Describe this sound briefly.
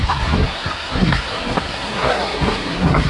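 Wind buffeting and rustling on a body-worn microphone during a walk, with irregular low thumps of footsteps and movement.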